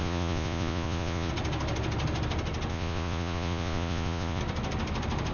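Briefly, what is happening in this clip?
Farm tractor's diesel engine running steadily at working speed, heard from inside the cab, with a fine even pulse and no change in pitch or level.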